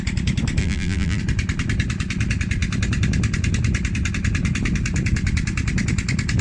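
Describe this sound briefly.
Wind rumbling on the microphone.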